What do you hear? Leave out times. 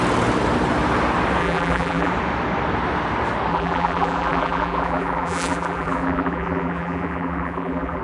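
City street traffic: a steady hum of cars driving past.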